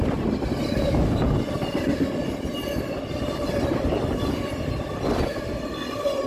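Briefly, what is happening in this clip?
Intermodal freight cars rolling past close by: a steady rumble and clatter of steel wheels on rail, with a sustained high squeal running through it and a few louder clunks.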